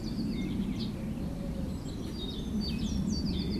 Forest birds singing, trees rustling, then a plane humming above ruins it all.
Recorded with Zoom H2n, 2CH, deadcat, handheld.